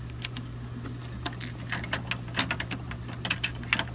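Light clicking and clatter of small LEGO plastic pieces being handled: a little crate of bricks closed up and pressed back into place on the model, the clicks coming more often from about one and a half seconds in. A faint steady hum runs underneath.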